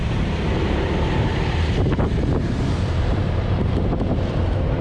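Steady wind rush over the microphone of a moving Honda Vario 160 scooter, with the low, even hum of its single-cylinder engine underneath.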